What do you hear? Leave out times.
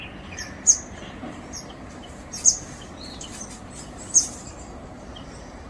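Small birds chirping in short, scattered calls over a steady background hum.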